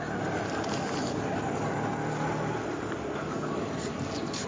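Steady street background noise with traffic running in the distance and faint voices.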